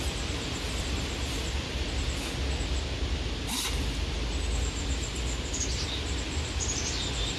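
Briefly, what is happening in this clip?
Outdoor ambience: small birds chirping in short, repeated high calls over steady low background noise.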